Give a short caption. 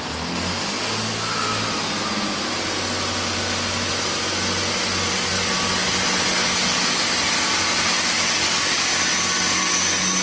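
GWR Class 165 diesel multiple unit idling at the platform, its underfloor diesel engines humming steadily.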